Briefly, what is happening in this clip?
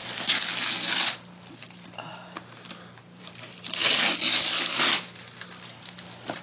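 Christmas wrapping paper being torn and crumpled off a present in three bursts.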